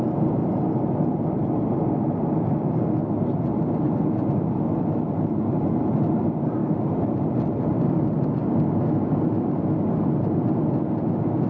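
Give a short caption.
Steady cabin noise inside a Boeing 777-300ER in descent: the even, low rush of air streaming past the fuselage mixed with the hum of its GE90 engines, heard from a window seat.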